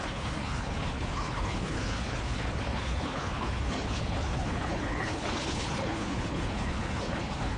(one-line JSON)
{"title": "Östermalm, Stockholm, Suecia - environment park", "date": "2016-08-01 23:17:00", "description": "Ambient sonor tranquil al parc.\nAmbient sound quiet park.\nAmbiente sonoro tranquilo en el parque.", "latitude": "59.34", "longitude": "18.07", "altitude": "23", "timezone": "Europe/Stockholm"}